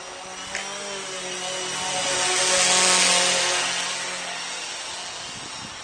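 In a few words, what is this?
quadcopter drone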